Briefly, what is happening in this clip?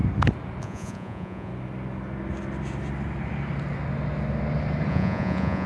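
Truck engine running steadily with an even low hum that slowly grows louder.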